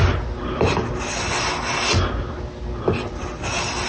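About four short, faint scrapes of the flat back of a single-bevel steel broadhead being pulled across abrasive paper laid on glass, the first the loudest. This is the deburring step, taking off the burr rolled over from the bevel side.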